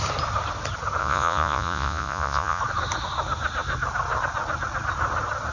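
Marsh ambience: a steady, fast-pulsing trill from calling animals, with a low rumble beneath it. A higher buzz joins briefly in the middle.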